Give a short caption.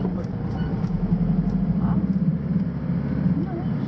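Camper van driving, heard from inside the cab: a steady low engine drone with tyre noise on a wet road.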